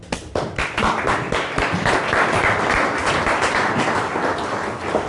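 Audience applauding: a few scattered claps that swell within a second or two into full applause, then ease off slowly toward the end.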